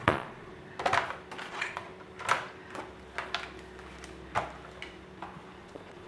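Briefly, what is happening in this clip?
Scattered knocks and clicks, unevenly spaced, as a plastic Fiskars paper trimmer is handled and set down on a wooden table and a sheet of card is laid on it.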